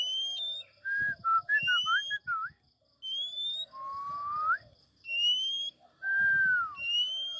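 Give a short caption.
Oriental magpie-robin singing while held in the hand.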